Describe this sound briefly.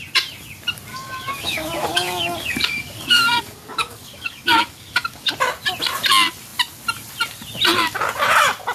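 A flock of helmeted guinea fowl calling: long runs of harsh, rapid repeated notes, many overlapping, with chickens clucking among them.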